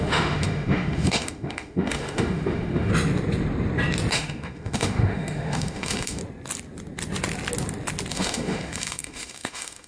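Clear plastic packaging of a chocolate bar crinkling and crackling as it is turned over in the hands, with irregular sharp crackles.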